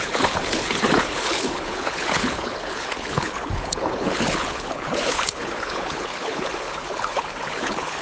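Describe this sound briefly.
Small clicks and rattles of tackle being sorted in a vehicle's cargo area.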